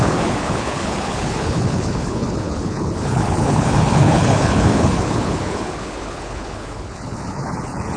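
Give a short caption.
Ocean surf: waves breaking and washing in.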